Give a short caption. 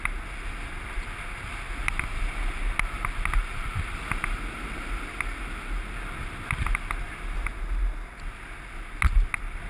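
Snowboard sliding and carving over groomed, hard-packed snow, heard through a helmet-mounted GoPro: a steady scraping hiss from the base and edges, broken by frequent sharp clicks and knocks.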